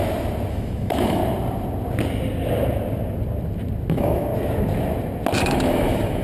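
Padel rally: a string of sharp hits as the ball is struck by the solid paddles and bounces off court and walls, about five in all, the loudest about five and a half seconds in. The hits echo in a large indoor hall over a steady background hum.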